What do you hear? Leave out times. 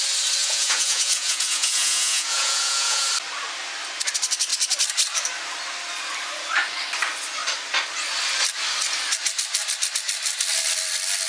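Workshop work on a pine frame: a cordless drill running in short spells, among many small clicks, knocks and scraping noises from clamps being wound and wooden parts being handled.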